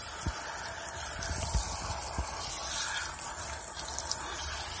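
Steady hiss of water spraying from a shower head and splashing onto concrete, fed hot through a propane tankless water heater.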